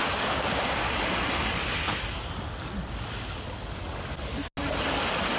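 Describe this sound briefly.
Small waves washing onto a pebble and shell beach, with wind gusting on the microphone in the first moments.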